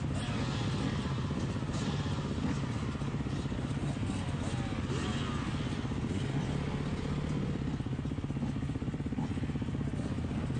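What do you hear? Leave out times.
Beta 390 RR-S's single-cylinder four-stroke engine idling steadily, with other dirt bikes running nearby and short rises and falls in engine pitch.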